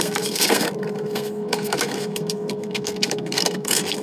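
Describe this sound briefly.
Cardboard microphone packaging being handled and opened by hand: sharp taps and clicks of fingers on the box.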